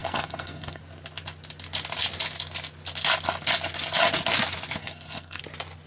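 Foil wrapper of an Upper Deck hockey card pack crinkling and tearing as it is ripped open by hand. The crackling is loudest a little past the middle and stops shortly before the end.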